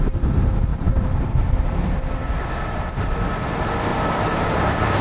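GBRf Class 66 diesel-electric locomotive, with its EMD two-stroke diesel engine, approaching and passing close by with a train of hopper wagons. A low rumble grows steadier and fuller about halfway through as the locomotive draws level.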